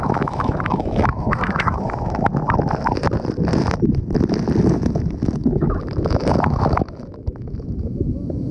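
Wind-driven waterfall spray at Niagara Falls blasting the microphone: heavy wind buffeting with water drops crackling and spattering on the camera over the rumble of the falls. It eases for a moment about seven seconds in.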